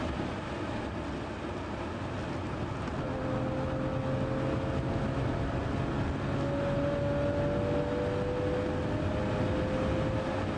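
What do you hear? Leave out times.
Porsche 997 Carrera S's 3.8-litre flat-six heard from inside the cabin at speed.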